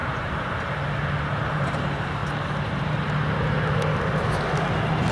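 Embraer E195 regional jet's two CF34 turbofan engines at taxi power, a steady distant jet hum that grows slowly louder as the airliner turns onto the runway. A brief rush of noise comes near the end.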